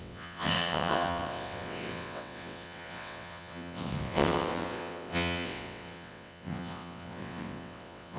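Stage-combat fight sounds: about five sharp thuds and slaps from feet landing on the studio floor and from knaps, the faked contact sounds of the blows, spread over several seconds, the loudest near the end, ringing briefly in a large bare room.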